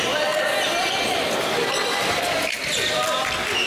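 Badminton play in a gymnasium: racket strikes on the shuttlecock and footfalls on the court floor, a few sharp clicks, over the echoing chatter of many voices in the hall.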